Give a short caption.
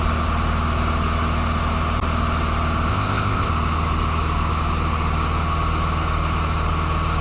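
Cessna 150's four-cylinder Continental O-200 engine and propeller droning steadily in flight, heard from inside the cockpit with a constant rush of airflow noise.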